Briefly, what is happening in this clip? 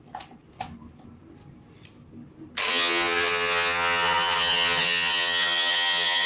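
Orion HG-954 angle grinder with a disc fitted, run free with no load for a speed test: a few faint handling clicks.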